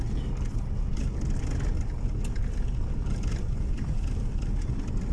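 Steady low rumble of a car driving slowly over a rough unpaved gravel road, mostly tyre and road noise heard from inside the car, with a few faint scattered ticks.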